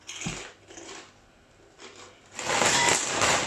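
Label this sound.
crisp packet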